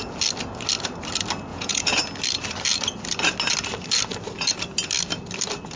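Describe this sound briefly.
Hand ratchet wrench clicking in quick, irregular runs as fasteners on motorcycle exhaust header pipes are turned.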